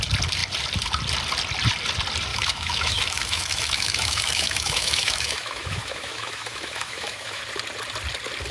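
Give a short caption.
Water pouring and splashing in a steady rush.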